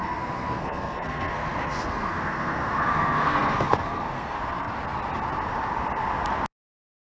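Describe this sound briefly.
Steady outdoor rumble of a slow-moving train of bilevel passenger cars rolling through the rail yard, mixed with passing road traffic, swelling a few times.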